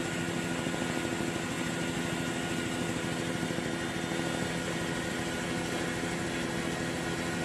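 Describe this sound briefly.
Steady drone of an aircraft's engine and rotor heard from on board, with several steady held tones over a rushing hiss.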